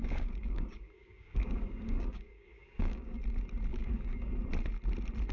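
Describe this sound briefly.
Ride-along mountain-bike noise: a steady low rumble of wind on the microphone and knobby tyres rolling over tarmac and dirt, with frequent clicks and rattles from the bike.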